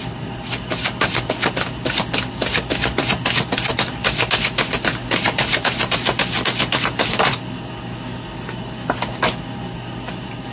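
A deck of tarot cards being shuffled by hand: a rapid, irregular run of light clicking card-on-card slaps for about seven seconds, then a couple of single taps near the end.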